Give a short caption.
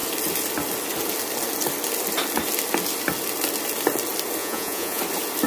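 Sliced onions frying in oil in a nonstick pan.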